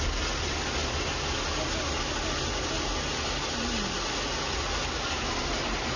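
Heavy rain pouring down, a steady even hiss, with water spilling off the roof edge and splashing.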